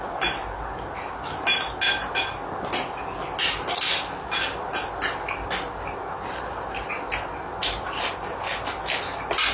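Eating with the fingers: irregular light clicks and crunches, about two a second, from fingers picking through food on a wooden tray and from chewing.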